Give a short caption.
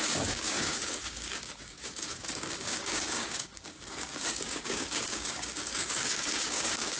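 White tissue wrapping paper rustling and crinkling as hands unfold it and lift its sticker seal.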